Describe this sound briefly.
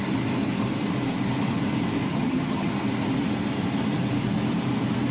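MAXIA 220 kg brush-roller washing and peeling machine running, its nylon rollers turning a load of ginger roots under the water spray: a loud, steady machine hum with an even hiss over it.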